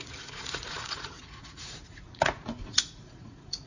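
Cardboard knife box and its paper insert rustling as a folding knife is handled and packed away, followed by a knock and a sharp click about half a second apart, then a fainter tick.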